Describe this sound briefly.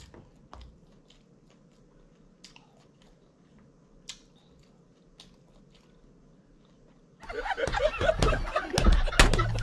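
Close-miked chewing of a catfish sandwich: soft wet mouth clicks with a few louder crunches.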